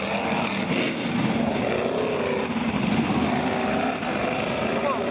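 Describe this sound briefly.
A 1985 Chevy pickup's 350 V8 engine revving hard under racing throttle, its pitch climbing and falling again and again as the driver gets on and off the throttle.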